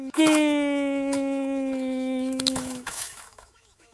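A boy's drawn-out yell, one held note that slowly falls in pitch, broken briefly just after the start and then held again until almost three seconds in. It ends in a short breathy rush, and the last second is quiet.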